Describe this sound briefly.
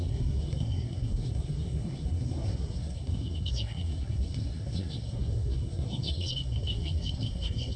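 Wild birds calling in short rapid trills of evenly repeated high notes, several times.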